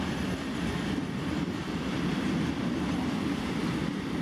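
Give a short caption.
Freight train of open coal wagons passing close by, a steady loud rumble of steel wheels on the rails.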